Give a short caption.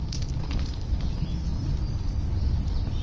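Wind rumbling on the microphone and handling noise while moving along a paved trail, with scattered sharp clicks and knocks.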